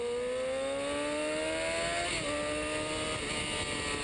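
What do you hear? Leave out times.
Kawasaki Ninja ZX-6R 636's inline-four engine under way, its pitch climbing under throttle and dropping sharply at several gear changes, over steady wind rush.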